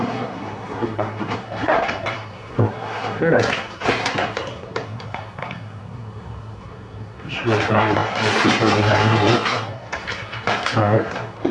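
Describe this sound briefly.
Cardboard boxes and packing paper being handled: a run of light knocks and scrapes of cardboard.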